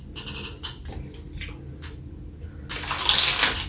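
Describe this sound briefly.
Plastic film lid being peeled and torn off a plastic coleslaw tub.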